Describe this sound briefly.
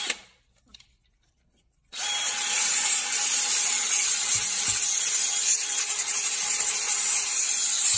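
Cordless drill/driver spinning a homemade cleaning attachment against a car's wheel hub, scouring off dirt and corrosion. It runs in three spells, each a steady motor whine with a scratchy hiss.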